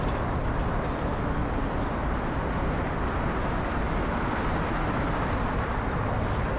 Pont de Jons, under the bridge
Swirl, a duck taking off at 3.
SD-702, Me-64 ORTF.
25 December 2011, ~17:00